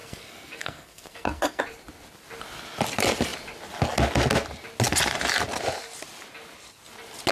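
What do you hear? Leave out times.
Casting sand scooped by hand from a plastic tub and dropped into a moulding flask.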